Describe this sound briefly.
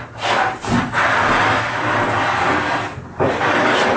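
Small hand radius (corner-rounding) plane shaving along the sharp edge of a wooden cart top: a few short strokes.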